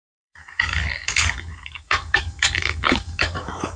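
A person sniffing a wax melt up close: after a rustle of handling, a run of short, quick sniffs, about three a second.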